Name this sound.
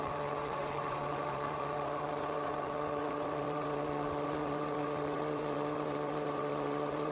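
boat engine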